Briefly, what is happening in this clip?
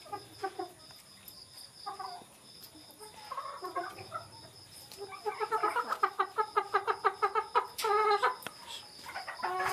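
Gamefowl chickens clucking in a pen.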